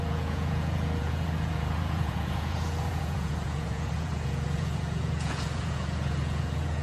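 Steady low hum of an idling engine, with one faint brief rustle about five and a half seconds in.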